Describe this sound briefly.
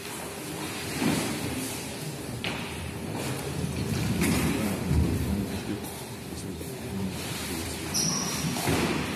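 Reverberant sports-hall ambience: an indistinct murmur of voices in a large room, with a few brief knocks and thuds scattered through it.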